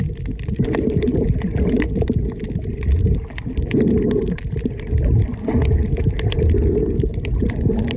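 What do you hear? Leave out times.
Muffled underwater water noise picked up by a submerged camera.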